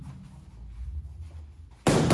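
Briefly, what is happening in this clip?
Open-hand palm strikes smacking a handheld focus pad in quick chain bursts of two or three hits.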